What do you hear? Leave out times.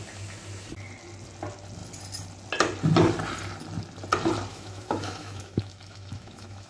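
Spatula stirring thick chicken korma gravy in a metal pot, with irregular scrapes and knocks against the pot in several spells of stirring and the curry sizzling.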